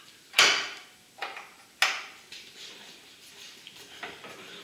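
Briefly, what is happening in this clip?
Cloth rubbed in quick strokes over a wooden bowl.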